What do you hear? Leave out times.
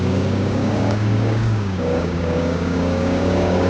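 BMW M5's V10 engine, fitted with new ignition coils, pulling under acceleration: its note climbs steadily and grows louder.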